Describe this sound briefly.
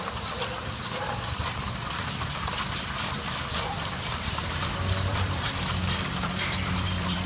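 Mules' hooves clip-clopping on a paved road as mule-drawn wagons pass at a walk, many hoofbeats overlapping.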